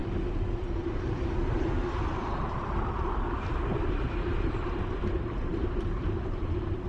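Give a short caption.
Steady wind and rolling noise on a bicycle-mounted GoPro while riding a bike path, with car traffic on the avenue alongside.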